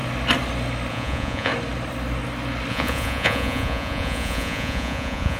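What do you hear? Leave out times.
Diesel engines of a Caterpillar 312 excavator at work and dump trucks running steadily, with occasional sharp knocks.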